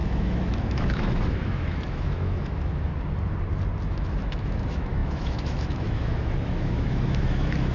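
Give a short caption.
Steady road-traffic rumble that swells and fades several times as vehicles pass. Faint, scattered crisp clicks sit on top: a cat chewing dry treats from a metal bowl.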